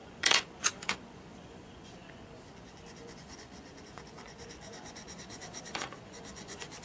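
A colorless blender pencil rubbing over a layer of blue colored pencil on sketchbook paper, a rhythmic scratching of about six strokes a second that starts a little under three seconds in and grows louder. It is preceded by a few sharp clicks in the first second.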